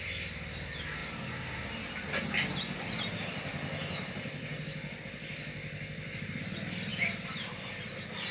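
A steel vessel clinks about two seconds in and rings on thinly for a couple of seconds as a drink is handled and poured between steel vessels, over a steady low rumble.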